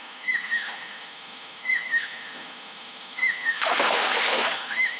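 A large fish hooked on a handline thrashing at the water's surface beside the boat: one loud splash about four seconds in, lasting under a second.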